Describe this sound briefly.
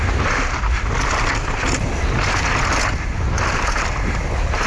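Wind buffeting a GoPro's microphone as a mountain bike is ridden fast, with an irregular crunching rattle of tyres and bike over rough trail.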